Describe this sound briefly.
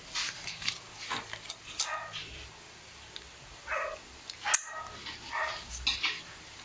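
A dog barking repeatedly in many short barks.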